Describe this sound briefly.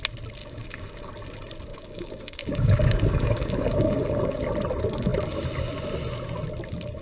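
Muffled underwater water noise heard through a camera's waterproof housing: a steady low rushing and sloshing.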